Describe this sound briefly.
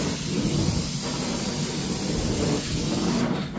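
Hot water extraction carpet wand working the carpet: the extractor's vacuum runs with a steady low hum.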